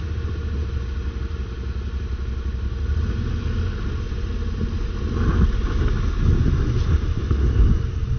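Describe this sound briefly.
ATV engine running with the throttle rising and falling, a steady low rumble throughout.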